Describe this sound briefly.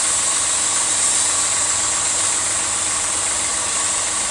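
Fine water spray hissing steadily from hose nozzles as it mists straw-covered mushroom beds, over a faint steady machine hum.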